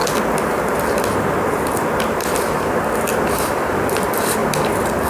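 Scissors slowly snipping through a plastic mailer bag: faint, irregular little clicks and crinkles of the blades closing on the plastic, over a steady background noise.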